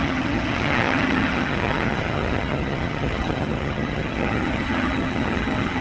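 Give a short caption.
Boeing 767-300ER's two GE CF6-80C2 turbofan engines at takeoff thrust: a loud, steady jet roar with a thin high whistle over it as the airliner rolls down the runway, lifts off and climbs away.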